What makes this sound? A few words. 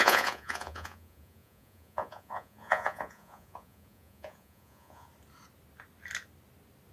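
wooden pieces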